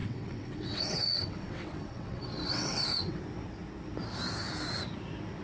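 A child whistling softly three times, breathy whistles that each rise and fall in pitch, the first the loudest.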